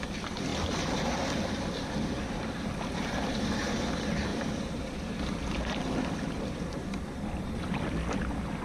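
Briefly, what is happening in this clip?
Small boat under way, water splashing against the hull, with wind buffeting the microphone.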